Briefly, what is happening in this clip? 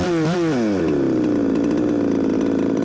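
Holzfforma G372XP Pro two-stroke chainsaw running against an anti-cut chainsaw glove.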